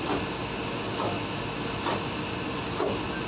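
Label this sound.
knock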